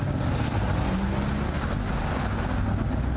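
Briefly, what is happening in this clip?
Scania 164 580's V8 diesel engine through a straight-pipe exhaust, pulling away and accelerating. Its revs climb and fall back several times over.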